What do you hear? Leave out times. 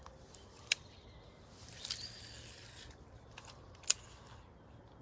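Fishing rod and reel being handled.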